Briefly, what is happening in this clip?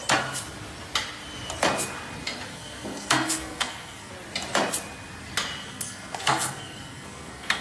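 Irregular metallic knocks and clanks, some with a short ringing tail, as the steel parts of a trim die for aluminium castings are handled and worked by hand.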